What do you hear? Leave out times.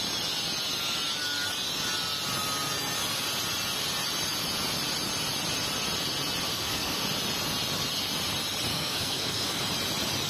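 Handheld electric marble cutter with a cold-pressed segmented diamond blade cutting dry through a granite slab. It makes a steady, loud grinding with a high whine as the blade bites the stone.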